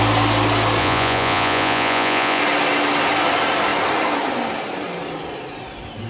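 MJ-09BG Pro Max sliding table saw and its built-in vacuum dust extractor running with a steady motor hum, then switched off: the hum stops about one and a half seconds in and the whirring winds down and fades over the next few seconds.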